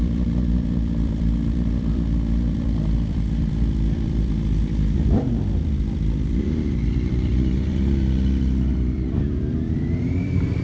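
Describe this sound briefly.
Several motorcycle engines.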